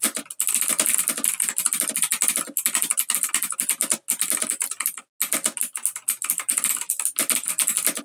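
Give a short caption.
Experimental noise track of dense, rapid crackling clicks, like fast typing or a ratchet, strongest in the high treble. It cuts abruptly to dead silence for brief moments several times.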